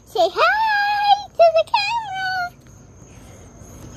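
A young girl's high-pitched, drawn-out squealing calls, several in the first two and a half seconds, with crickets chirping steadily in the background.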